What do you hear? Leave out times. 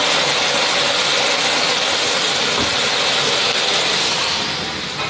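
Beef slices and sauce sizzling steadily in a nonstick wok.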